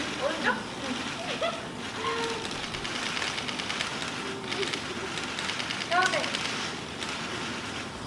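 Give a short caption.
Crowd murmur of many voices in a large hall.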